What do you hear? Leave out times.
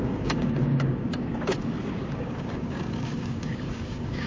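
2003 Mazda 6's engine heard from inside the cabin, pulling up through the revs as the car accelerates, easing off.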